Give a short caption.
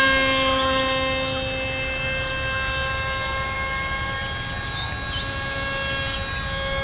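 Radio-controlled F-117 model jet flying overhead.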